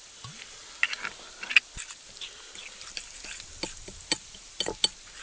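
Olive oil glugging once from a glass bottle into a bowl of chopped herbs, then a metal fork stirring the wet herb marinade, with squelches and repeated sharp clicks of the fork against the glazed bowl.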